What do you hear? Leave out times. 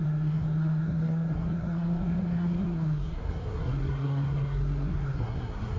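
A 2013 Chevy Cruze's 1.4-litre turbocharged four-cylinder engine pulls under acceleration from a standstill up to highway speed, heard from inside the cabin.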